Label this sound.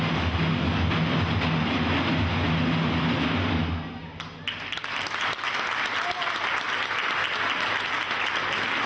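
frame drum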